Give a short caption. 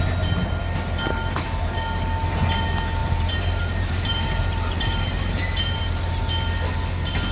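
Train whistle sounding the long-long-short-long crossing signal.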